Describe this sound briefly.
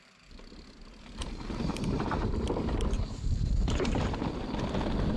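Mountain bike ridden down a dirt bikepark trail: a continuous rumble of tyres and the bike rattling over rough ground, with sharp knocks from bumps and landings.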